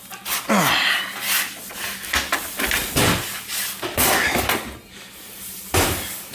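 A series of sharp knocks and clunks, about seven in all, as snowmobile parts and tools are handled and set down on a garage floor.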